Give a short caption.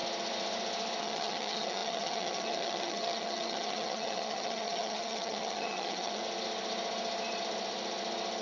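Home-movie film projector running: a steady mechanical whirr.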